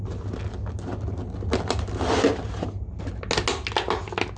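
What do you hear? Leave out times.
A cardboard box being opened by hand and a styrofoam packing insert lifted out: irregular rustling and scraping, with scattered light knocks and clicks.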